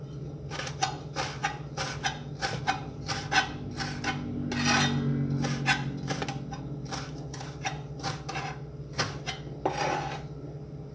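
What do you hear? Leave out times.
Kitchen knife chopping a red vegetable on a plastic cutting board.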